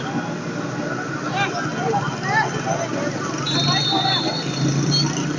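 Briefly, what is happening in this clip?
Football-pitch ambience: scattered distant shouts and voices of players over a steady hum of road traffic.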